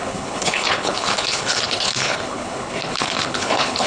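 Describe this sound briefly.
Paper instruction sheet and clear plastic packaging being handled and moved on a countertop: crinkling and rustling in short, irregular bouts.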